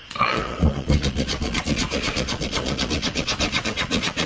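A coin scratching the silver coating off a paper scratchcard, in rapid, even back-and-forth strokes, several a second.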